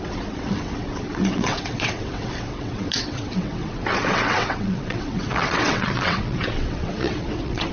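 Someone eating a small bite-size snack: soft chewing and mouth sounds, with scattered small clicks and two short rustling bursts about three and a half and five and a half seconds in.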